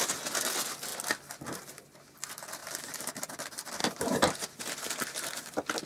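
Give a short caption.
Tissue paper being handled and crumpled.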